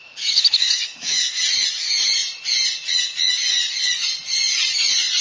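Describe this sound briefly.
Sun conure chicks in the nest box giving loud, harsh, rapid begging squawks, typical of chicks calling to be fed.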